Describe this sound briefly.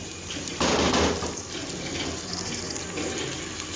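Sliced onions sizzling as they fry in hot oil in an aluminium pressure cooker, stirred with a wooden spoon that scrapes and knocks against the pot.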